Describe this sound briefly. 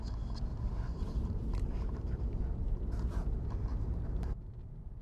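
Car driving, heard from inside the cabin: a steady low rumble of engine and tyres on the road.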